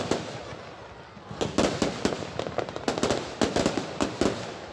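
Aerial fireworks bursting overhead in quick clusters of sharp bangs and pops, with brief lulls between the volleys.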